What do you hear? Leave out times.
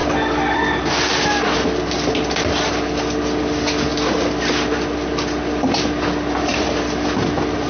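Cardboard box and its contents being handled: rustling and scattered knocks of cardboard, over a steady hum.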